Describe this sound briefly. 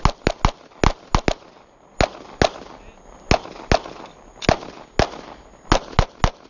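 Pistol gunfire from several shooters firing at once: more than twenty sharp shots at an uneven pace, sometimes in quick pairs or triples, each with a short echo.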